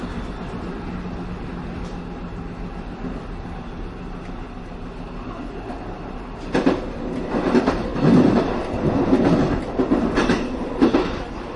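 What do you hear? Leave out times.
JR West 221 series electric train running, heard from inside the cab.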